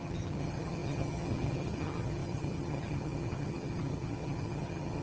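Steady low rumble of indoor room noise, with faint, indistinct conversation from people at the table.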